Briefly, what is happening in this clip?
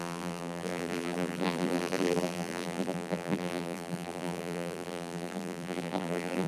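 Steady rush of river water.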